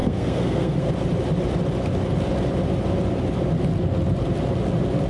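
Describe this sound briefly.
Car cabin noise while driving on a wet road: a steady engine and road drone with tyre hiss, heard from inside the car.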